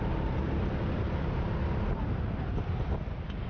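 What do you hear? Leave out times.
Go-kart engine heard from the driver's seat at racing speed. Its revs climb steadily along each straight and fall away into the corners, three climbs in all, over a constant rush of road and wind noise.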